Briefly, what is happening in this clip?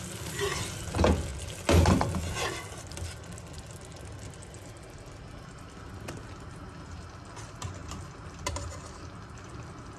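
Scallions simmering in a little liquid in a nonstick wok.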